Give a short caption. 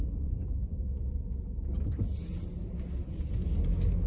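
A car driving slowly, with a steady low engine and road rumble heard from inside the cabin.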